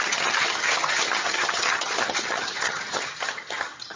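Audience applauding: dense clapping from many hands that thins and fades away over the last second or so.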